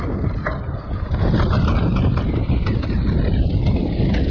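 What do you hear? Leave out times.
Giant Reign E+ e-mountain bike riding down a rough enduro trail: tyres rolling and scraping over dirt, roots and stones, with the frame and parts rattling.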